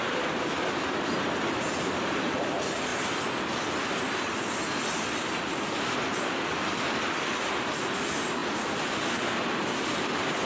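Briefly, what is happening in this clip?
Ethanol tank cars of a freight train rolling past: steel wheels running on the rails with a steady rush and repeated clacks as wheelsets cross rail joints.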